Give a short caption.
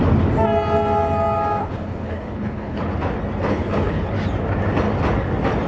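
Tejas Express passenger coaches rolling past at speed with a steady rumble and wheel clatter on the rails.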